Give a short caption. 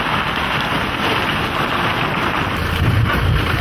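Steady rushing rumble of a vehicle driving along a rough dirt mountain track, with tyre and road noise.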